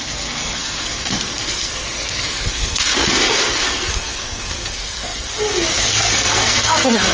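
A big splash into a swimming pool about two and a half seconds in, as a body jumps in, followed by churning, sloshing water. Voices rise near the end.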